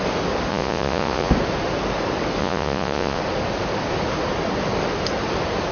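Steady rush of river water pouring over a small weir and rapids, with one short low thump about one and a half seconds in.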